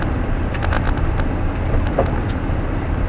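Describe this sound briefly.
Car driving along, with steady road and engine noise heard from inside the cabin and many small ticks and clicks scattered through it.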